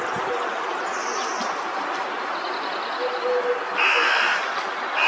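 Outdoor birdsong: a low hooting coo repeated in short phrases, thin high chirps from a small bird, and two short harsh calls, the loudest sounds, about four seconds in and near the end, over a steady hiss.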